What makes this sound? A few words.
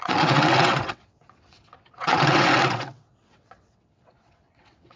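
sewing machine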